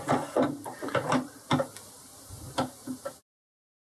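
Metal clicks and knocks as the lathe's cross slide feed screw is handled and slid back into the Boxford lathe's cross slide, a few irregular knocks in a row, cutting off suddenly near the end.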